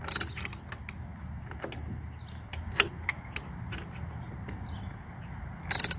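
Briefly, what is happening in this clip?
Irregular metallic clicks and clinks of hand tools and a small nut as the nut is worked back onto its bolt in a lawn mower's drive.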